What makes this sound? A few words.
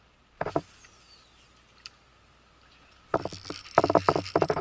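fishing reel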